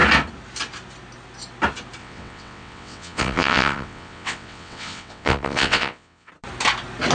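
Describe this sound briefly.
Nails being pried out of old pallet boards with a claw hammer and pliers: a few creaking, scraping pulls of metal out of wood, with sharp metal-on-wood knocks in between.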